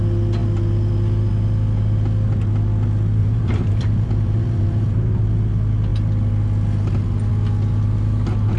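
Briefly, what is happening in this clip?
Diesel engine of a 3-tonne JCB mini excavator running steadily under hydraulic load, heard from inside the cab.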